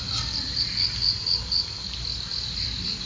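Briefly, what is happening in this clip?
A cricket chirping faintly in an even, rapid pulse of high notes, with a few faint ticks underneath.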